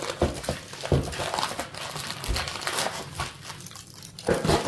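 Irregular crinkling and rustling of a rolled diamond painting canvas and its thin transparent release film as it is unrolled and smoothed flat by hand on a table, with a sharper crackle about four and a half seconds in.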